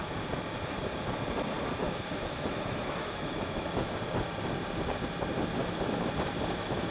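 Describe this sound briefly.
Motorcycle cruising at a steady road speed: wind rush and road noise over the onboard microphone, with the 2015 Yamaha R1's crossplane inline-four engine running steadily underneath.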